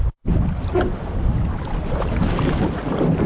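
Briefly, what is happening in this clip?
Wind buffeting the microphone over water splashing from paddle strokes as a surfski is paddled out through shallow water.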